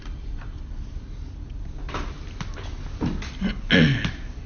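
Handling noise of a shrink-wrapped cardboard card box being moved on a wooden tabletop: a few short scrapes and squeaks, the last and loudest about four seconds in, some falling in pitch.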